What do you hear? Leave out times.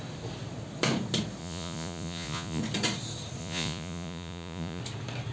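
Large metal ladle knocking and scraping against an aluminium cooking pot while thick masala is scooped, a handful of sharp clanks.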